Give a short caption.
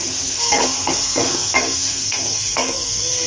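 Chopped onions sizzling in hot coconut oil in a pan while being stirred, the utensil knocking and scraping against the pan many times at an irregular pace.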